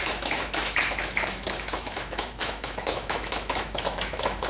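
A small group of people clapping their hands, quick irregular claps overlapping one another.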